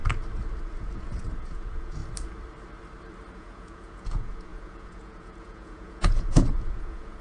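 Close-up clicking and knocking: a run of quick clicks and soft knocks for about two seconds, a single knock near the middle, and a louder cluster of knocks about six and a half seconds in.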